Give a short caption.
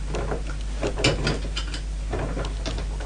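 Irregular clicks, ticks and small knocks of a rubber multi-V drive belt being levered off the motor pulley of a Qualcast electric lawn mower, with hands and pliers against the plastic housing. A steady low hum runs underneath.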